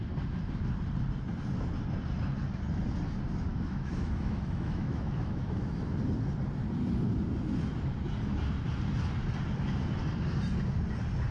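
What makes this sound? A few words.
freight train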